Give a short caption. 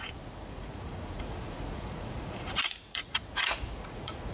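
A pair of deer antlers clashed and ground together in short bursts of sharp clacks and ticks, about seven bursts with pauses between. This is rattling, which mimics two bucks sparring to draw in a buck.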